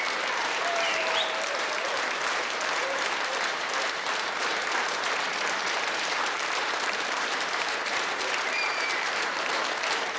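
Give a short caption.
Studio audience applauding.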